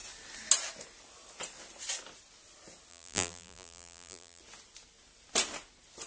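Garmol folding shopping trolley being handled as its metal frame is pulled down into place: a scattered series of short, sharp clicks and knocks, about six or seven over several seconds, the loudest about three and a half and nearly five and a half seconds in.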